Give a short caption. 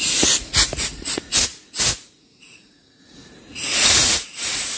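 Compressed-air blow gun hissing through the oil-supply passage of an Allis-Chalmers B cylinder head, out past the rear rocker stud: a quick series of short blasts.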